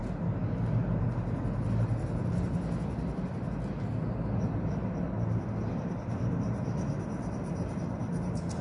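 Black marker pen drawing strokes on paper: a faint, fine scratching over a steady low hum.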